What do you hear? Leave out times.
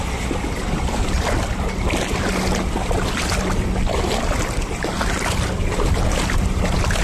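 A pair of bullocks and a plough wading through a flooded paddy field: hooves and plough sloshing and splashing in the muddy water.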